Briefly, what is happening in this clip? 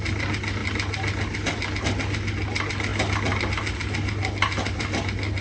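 Spinning wheel running steadily as silk and merino are plied together: an even whirr with fine, rapid clicking.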